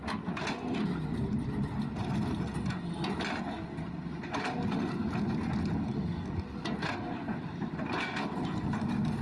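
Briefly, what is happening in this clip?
Hitachi hydraulic excavator's diesel engine running, swelling again and again under hydraulic load as the machine digs and swings. Scattered clanks and clatter of the steel bucket and rocks cut through at irregular moments.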